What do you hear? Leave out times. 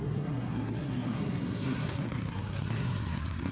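Motocross dirt bike engines running hard and revving up and down as the bikes race along a dirt track.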